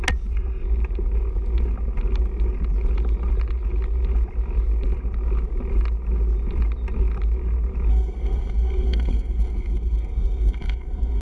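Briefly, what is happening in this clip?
Mountain bike riding fast down a dirt trail, heard on a mounted action camera: a steady heavy low rumble of wind and tyre noise on the microphone.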